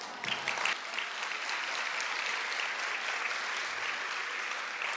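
Large audience applauding steadily, starting about half a second in.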